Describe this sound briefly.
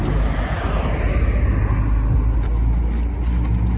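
A motor vehicle running.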